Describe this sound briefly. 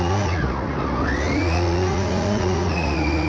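Drift car's engine heard from inside the cabin on a drift run, revving up hard and dropping back again about a dozen times as the throttle is worked through the corners, with the tyres sliding.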